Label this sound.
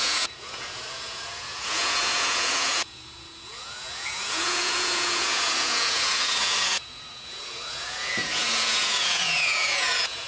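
air blow gun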